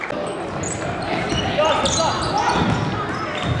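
Basketball game in a gym: a ball thudding as it is dribbled on the hardwood floor, with short high squeaks of sneakers on the court and spectators' voices echoing in the hall.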